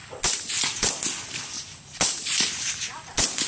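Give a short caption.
Two suppressed 5.56 mm carbines firing single shots: a Bushmaster ACR with an AAC M4-2000 suppressor and an AR-15 carbine with a Surefire FA556 suppressor.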